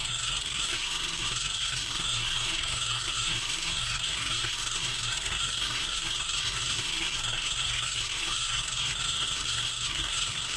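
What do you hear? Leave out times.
Engine of a motorized outrigger boat (bangka) running steadily while under way, with no change in speed.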